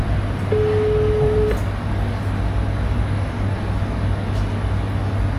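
Mobile phone ringback tone: a single steady beep about a second long, starting a little under a second in, over a steady low rumble.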